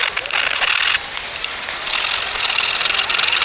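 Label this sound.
handsaw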